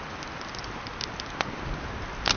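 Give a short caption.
Wood campfire burning, crackling with scattered sharp pops from the split logs.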